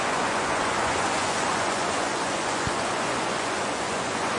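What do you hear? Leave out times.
Wind blowing across a grassy field.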